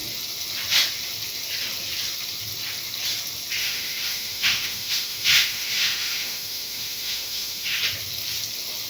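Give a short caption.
Chickpea-flour garlic fritters frying in shallow oil in a cavity pan.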